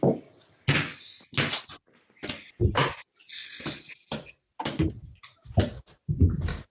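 Soccer balls thudding on floors and feet as players juggle and bounce-juggle, heard over video-call microphones: irregular thuds of uneven loudness, about two a second.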